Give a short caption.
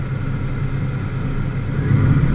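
Vehicle engine running steadily at road speed with tyre noise on a wet road.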